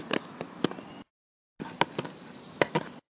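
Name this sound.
tapping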